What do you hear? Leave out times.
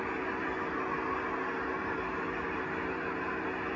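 OO gauge model freight train of tank wagons running past on the track, its wheels giving a steady rolling rush with a steady hum underneath.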